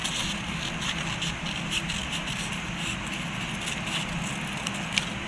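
Steel scissors snipping through folded coloured paper in a run of short, crisp cuts, with one sharper snip near the end.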